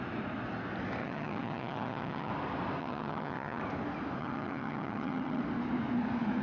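City street traffic: cars and a bus passing on a multi-lane road, a steady rush of tyre and engine noise, with a low engine hum from a passing vehicle coming up near the end.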